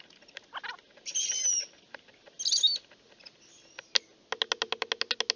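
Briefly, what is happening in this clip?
A steel knife blade scraping and carving a hard hickory axe handle.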